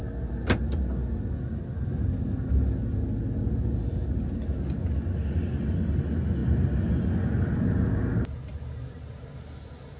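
Road and tyre rumble heard inside a car's cabin while driving, dropping abruptly about eight and a half seconds in to a quieter low hum. A sharp click about a second in.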